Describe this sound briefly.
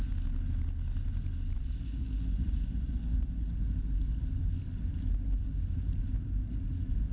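Jet ski engine, the Yamaha GP1300R's two-stroke triple, running steadily at low speed, a deep continuous rumble with water splashing against the hull, heard through a GoPro housing close to the water.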